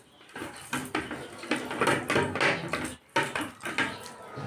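Close-up eating sounds of a meal of rice and pork curry eaten by hand: a run of short, sharp wet clicks and smacks from chewing and from fingers working the food on the plate.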